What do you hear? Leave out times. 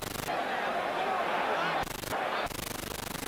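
Boxing arena crowd cheering as a steady roar, its level and tone changing abruptly several times where the replay footage is cut together.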